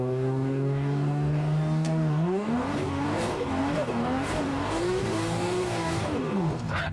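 Drift car's engine revving up while held on the trans brake of its ZF 8HP automatic, then jumping higher as the brake lets go about two seconds in, with the rear tyres spinning and squealing and the revs wavering high for several seconds before dropping away near the end. Heard from inside the cabin.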